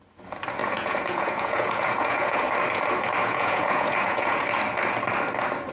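Audience applauding, starting suddenly about half a second in and thinning slightly near the end.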